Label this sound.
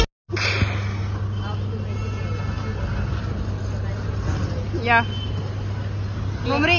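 traffic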